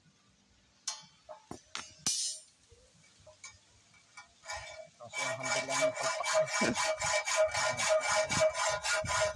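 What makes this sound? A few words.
hand saw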